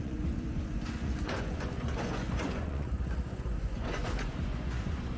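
A heavy machine's engine running steadily, with two short rasping bursts about one and three and a half seconds in.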